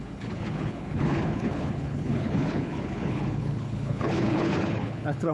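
Water from a pool's spout jets splashing steadily into a swimming pool, swelling louder twice.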